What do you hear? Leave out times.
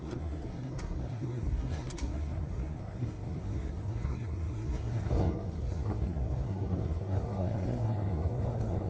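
Jet aircraft's landing rollout heard from inside the cockpit.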